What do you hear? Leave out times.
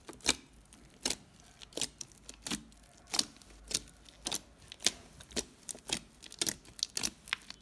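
Homemade slime being kneaded and stretched by hand in a plastic tub as borax activator is worked in.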